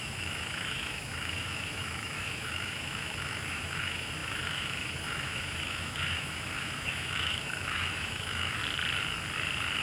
茅埔坑溼地, 南投縣埔里鎮桃米里 - Frogs chirping
Frogs chirping, Insects sounds, Wetland
Zoom H2n MS+ XY